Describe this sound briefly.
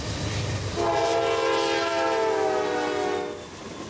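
Freight train's air horn sounding several tones at once.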